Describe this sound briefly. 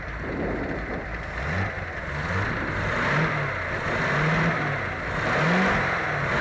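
Triumph TR7 V8 engine running after six years without being run.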